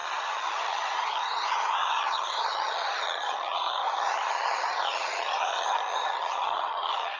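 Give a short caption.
FM hiss from a Kenwood TH-D72A handheld radio with its squelch open on the SO-50 satellite downlink.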